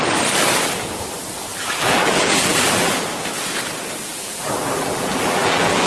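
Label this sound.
ocean waves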